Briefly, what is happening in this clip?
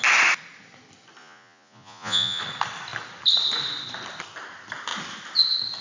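Table tennis ball clicking off bats and table in quick runs, mixed with short high squeaks of shoes on the sports-hall floor.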